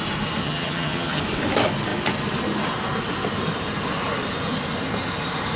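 Battery-powered wooden toy trains running on wooden track, their small motors whirring steadily as the wheels rumble along the rails, with a single sharp click about one and a half seconds in.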